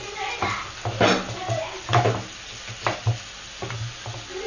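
Wooden masher pounding and squishing soft-cooked dal in an aluminium pressure cooker: a handful of wet knocks at irregular intervals, the loudest a little over a second in and about two seconds in.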